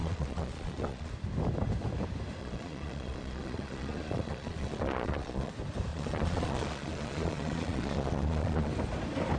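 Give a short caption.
Freight cars of a long mixed freight train rolling past: lumber flatcars, covered hoppers and tank cars. Their wheels give a steady rumble and clickety-clack over the rail joints, broken by a few brief sharper flashes of wheel noise.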